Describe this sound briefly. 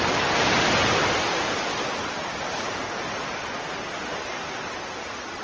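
Ocean surf.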